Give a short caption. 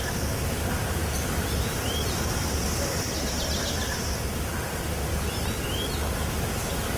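Woodland ambience.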